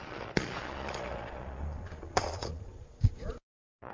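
Echo of a shotgun shot rolling back and fading over about three seconds, with a few sharp knocks along the way. The sound cuts out for a moment near the end.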